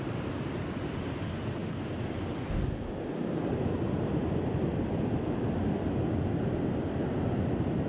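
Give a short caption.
River water rushing steadily, an even noise that holds without break.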